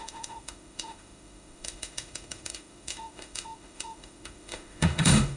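Nokia 3310 keypad beeping: short single-pitch key beeps, a quick run at the start, then a few scattered ones, each with a faint button click. A loud thump near the end as the phone is set down on the table.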